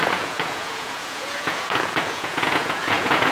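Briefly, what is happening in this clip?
Aerial firework shells bursting at a distance: a string of sharp pops.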